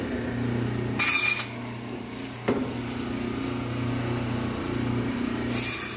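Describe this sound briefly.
Electric meat-and-bone band saw running, its motor giving a steady hum.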